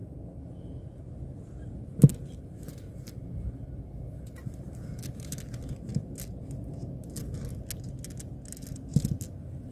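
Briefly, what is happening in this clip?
Small metallic clicks and clinks from a CO2 air revolver being handled with its cylinder swung open.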